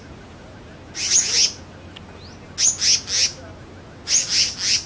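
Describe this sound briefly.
A bird calling over and over: short, high, sharp notes in quick clusters of two to four.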